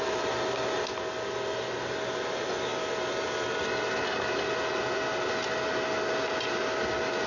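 Wire-feed motor of a Powerhouse 3-in-1 MIG welder running steadily with a constant whine, driving flux-core wire through the feed rolls. It stops abruptly near the end.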